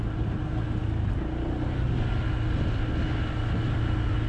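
Motorcycle engine running steadily under way, with a low, constant rumble. A brief high-pitched squeak sounds near the end.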